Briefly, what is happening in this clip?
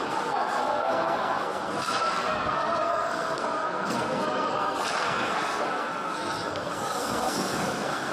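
Ice hockey game in an ice rink: sharp knocks of stick, puck and boards ring out several times over a steady background of indistinct voices echoing in the hall.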